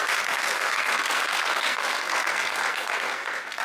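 Audience applauding, a dense spatter of many hands clapping that fades out near the end.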